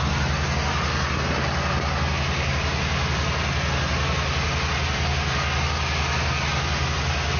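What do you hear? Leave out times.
Steady drone of heavy machinery running: a low, engine-like hum with fast pulsing under a constant airy hiss.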